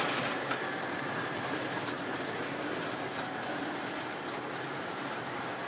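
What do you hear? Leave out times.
Model railway train running on the track, its small electric motor and wheels making a steady mechanical rattle.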